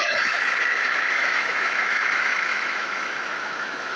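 A passing vehicle, loudest at the start and fading away over several seconds.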